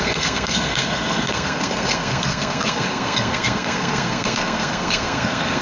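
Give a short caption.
Kitchen utensils clinking and tapping against dishes while food is prepared.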